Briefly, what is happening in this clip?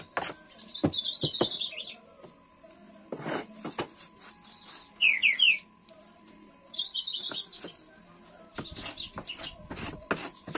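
Hand plane being pushed along a wooden board in repeated strokes, shaving it with scraping and light knocks.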